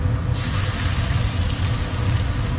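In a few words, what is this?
frying egg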